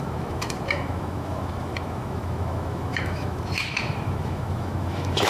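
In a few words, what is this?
throwout bearing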